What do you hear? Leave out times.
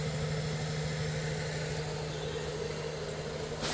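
Raj 14-inch domestic flour mill, belt-driven by a 3 hp electric motor, running steadily while grinding pearl millet (bajra) into flour: a constant hum with an even grinding noise.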